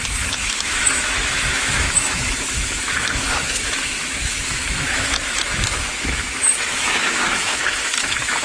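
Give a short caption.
Mountain bike descending a dry dirt singletrack: a steady low rumble and crunch of tyres over loose dirt, with small rattles of the bike and wind noise on the camera's microphone.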